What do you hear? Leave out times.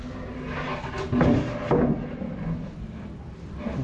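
A circular saw winds down and goes quiet.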